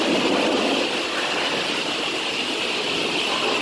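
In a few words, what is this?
pressure washer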